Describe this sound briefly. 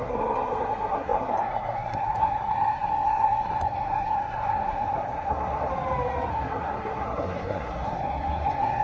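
Police car siren wailing with a slow rise and fall.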